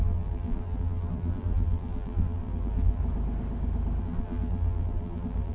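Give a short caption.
Sailing yacht's engine running at idle: a steady low rumble.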